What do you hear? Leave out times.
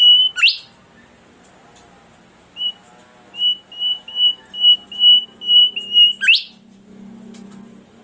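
A bimoli (golden whistler) singing repeatedly.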